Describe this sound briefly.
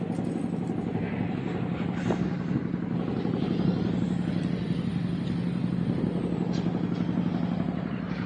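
A steady low engine drone over the general noise of a city outdoors.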